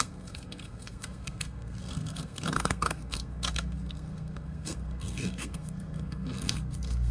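Origami paper being folded and creased by hand: scattered crinkles and rustles of paper, with a louder crackle about two and a half seconds in.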